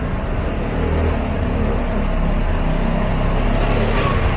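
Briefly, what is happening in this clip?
Street traffic close by: car and motorbike engines running in a narrow street, a steady low rumble with an engine hum.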